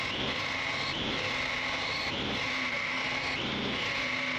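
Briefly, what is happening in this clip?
Belt grinder running with a coarse abrasive belt, grinding the profile of a small knife blank.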